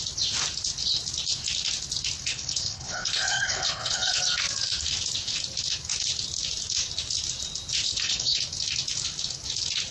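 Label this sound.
rooster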